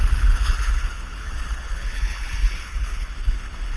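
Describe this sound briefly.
Low wind rumble buffeting the camera's microphone, with the hiss and scrape of a skier sliding and carving down a packed snow slope, swelling and easing through the turns.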